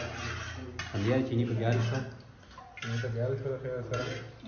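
Metal spoon stirring water in a steel pot, clinking against the pot's side several times.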